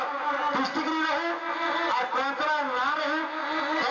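A man singing through a handheld microphone, his amplified voice sliding between pitches and holding a long note about a second in.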